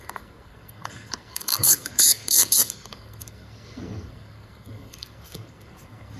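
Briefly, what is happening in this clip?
The peel-off lid being torn back from a small plastic dipping-sauce cup.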